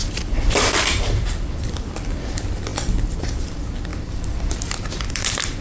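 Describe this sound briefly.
Foil wrapper of a Pokémon card booster pack being crinkled and torn open.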